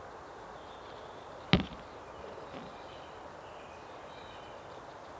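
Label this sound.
thump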